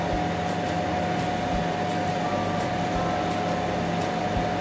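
Steady mechanical hum with one steady tone running through it, like a fan or motor running, with a few faint low thumps.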